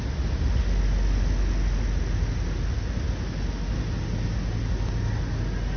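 Staten Island ferry under way: a deep, steady rumble of its engines mixed with a rushing noise of wind and water on the deck.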